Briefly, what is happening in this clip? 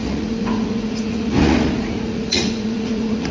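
Steady hum of kitchen equipment.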